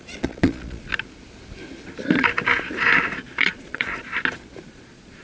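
Two sharp knocks, then a run of short scraping and rustling handling noises.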